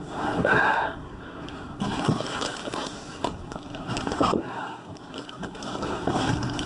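Plastic wrap and cardboard packaging crinkling and rustling as it is handled, with a few sharp knocks, the loudest about four and a half seconds in.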